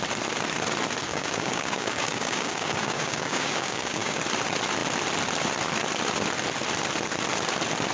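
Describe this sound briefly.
Heavy rain falling steadily, a dense, even hiss of drops.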